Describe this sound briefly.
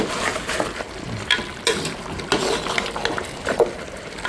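Long metal spoon stirring chunks of mutton in a large aluminium pot, clinking and knocking irregularly against the pot's sides, over a low sizzle of the meat frying.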